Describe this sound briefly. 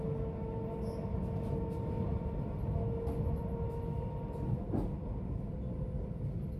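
ET2M electric multiple unit heard from inside a carriage while under way: a steady low rumble.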